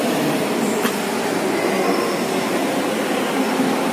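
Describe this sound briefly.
Steady background hiss of a mosque hall's room and sound system during a breath pause in a Qur'an recitation.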